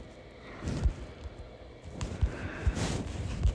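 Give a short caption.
Irregular soft taps and knocks of fingers on a tablet touchscreen while objects are dragged and resized.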